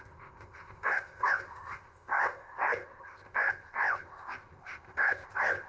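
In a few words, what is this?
dog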